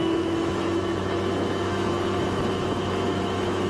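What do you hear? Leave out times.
Snowmobile engine running steadily under way.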